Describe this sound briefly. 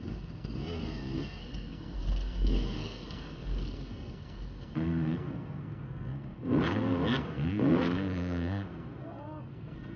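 Enduro dirt bike engine revving up and down in repeated bursts as the rider tries to get the stuck bike over a log in deep mud.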